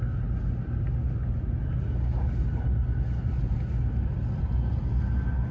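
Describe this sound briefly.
Taiwan High Speed Rail train running.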